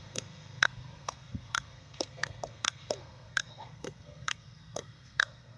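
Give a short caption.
Birds cheeping.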